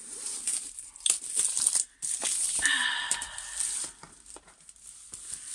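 Diamond-painting kit packaging being unwrapped by hand: crinkling and tearing of paper and plastic wrapping with sharp rustles, and a brief squeaky scrape of card sliding against card about halfway through.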